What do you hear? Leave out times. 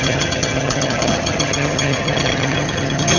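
Minsk motorcycle's single-cylinder two-stroke engine running at idle.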